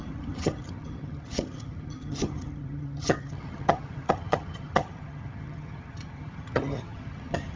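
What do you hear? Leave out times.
Knife chopping carrot sticks into small dice on a wooden chopping board.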